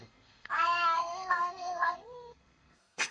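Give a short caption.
Angry domestic cats caterwauling.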